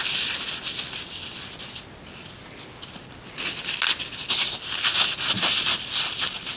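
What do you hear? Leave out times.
Dry, unsoaked floral foam crushed and crumbled between rubber-gloved fingers: crisp, irregular crunching and crackling in bursts with short pauses between.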